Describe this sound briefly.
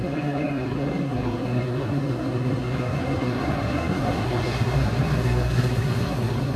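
Metra commuter trains.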